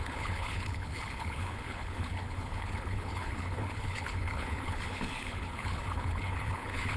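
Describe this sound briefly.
Kayak paddle strokes splashing and water washing against a sit-on-top kayak on choppy sea, swelling and fading with each stroke, over a low steady rumble, with a few light knocks.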